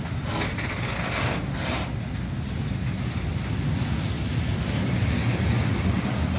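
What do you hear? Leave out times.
Freight train of open coal wagons rolling past: a steady low rumble of wagon wheels on the rails.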